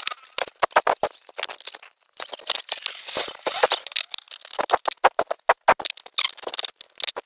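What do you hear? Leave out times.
Clicks, knocks and scraping of a hand tool and metal and plastic parts as a scooter's throttle body is worked loose and pulled off the engine.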